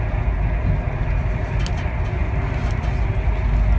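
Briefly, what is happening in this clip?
Steady low rumble of a moving train heard from inside the passenger carriage.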